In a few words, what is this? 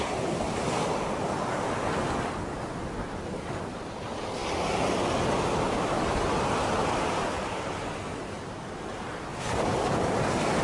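ocean waves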